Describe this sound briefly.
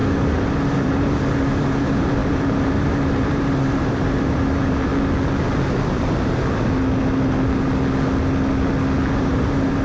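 Royal Enfield Himalayan 452's single-cylinder engine running steadily at high revs at flat-out expressway speed.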